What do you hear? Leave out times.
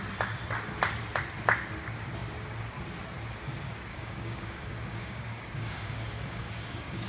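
A single high whooping cheer from one person, rising, holding and falling.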